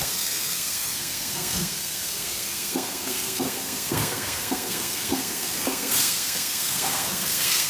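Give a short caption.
Pneumatic bottle leak tester on an extrusion blow molding line: a steady hiss of compressed air.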